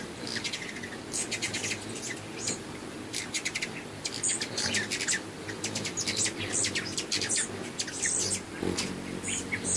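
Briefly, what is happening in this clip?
Several hummingbirds chipping and twittering in rapid, high, short notes as they squabble around a feeder.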